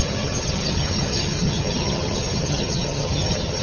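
Wind rumbling on the microphone at the water's edge, with insects such as crickets chirring steadily in the background.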